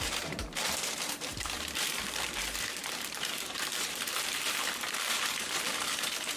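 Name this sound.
paper wrapper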